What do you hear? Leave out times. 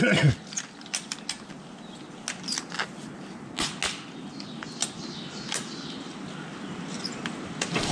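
Scattered light clicks and knocks from a white plastic pipe and its metal bracket being handled and fitted against a tree trunk.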